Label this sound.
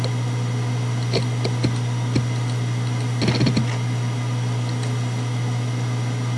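hard drive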